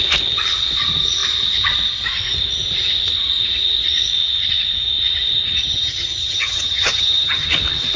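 Night insects calling in a steady, high-pitched drone, with a few faint rustling steps in leaf litter near the end.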